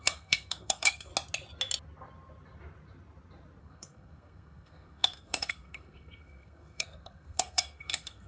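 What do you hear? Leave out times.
A metal spoon clinking and scraping against a sauce jar and a stainless-steel mixing bowl while thick chu hou paste is scooped out, in two runs of quick, sharp clinks.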